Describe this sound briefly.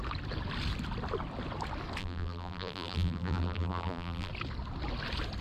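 Kayak paddle strokes in the water, with splashes and drips from the blade, over a steady low rumble.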